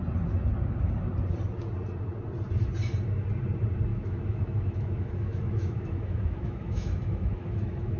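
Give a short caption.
Sanki bathroom exhaust fan running steadily: a low motor hum with rushing air from its outlet.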